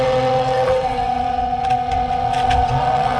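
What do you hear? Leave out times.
John Deere 200 excavator's diesel engine running under load with a steady whining tone from the hydraulics as the bucket digs and lifts mud.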